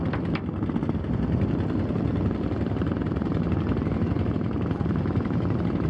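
An engine running steadily with a fast, even rattle, loud throughout.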